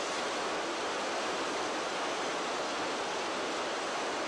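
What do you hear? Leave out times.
Sawmill machinery running: a loud, steady din of conveyors, chains and motors.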